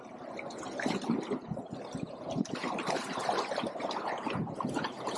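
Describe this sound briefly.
Ocean waves slapping and splashing against the hull of a drifting fishing boat, an irregular, continuous sloshing.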